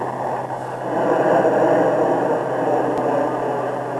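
Grumman F-14A Tomcat's twin TF30 turbofans at military power, no afterburner, as the jet climbs away from a carrier catapult launch: a steady rushing jet noise that swells about a second in.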